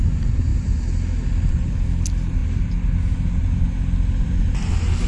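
Low, gusty rumble of wind buffeting the microphone in open country, with a brief sharp click a little past the middle and a short burst of hiss near the end.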